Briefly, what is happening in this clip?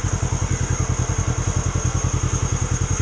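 Side-by-side UTV engine idling steadily, heard from the driver's seat, with a thin steady high whine above it.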